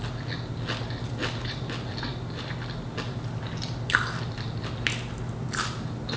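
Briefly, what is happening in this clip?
Close-up eating sounds: chewing, and fingers picking apart a crispy fried tilapia, heard as soft irregular clicks and crackles.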